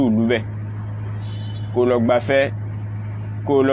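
A man's voice speaking in short phrases with pauses between, over a steady low hum.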